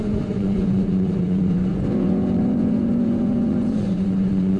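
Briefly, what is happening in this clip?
Renault Clio 197's 2.0-litre four-cylinder engine heard from inside the cabin, pulling hard under load. Its note holds or climbs slowly and drops suddenly several times with brief dips in level, as the driver changes gear or lifts off.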